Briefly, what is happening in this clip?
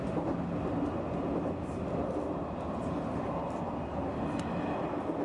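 Nishitetsu electric express train running, heard from inside the front cab: a steady rumble of wheels and motors with occasional short clicks from the rails.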